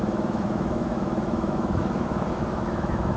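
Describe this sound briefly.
A steady low mechanical hum with a few held tones, like a motor running.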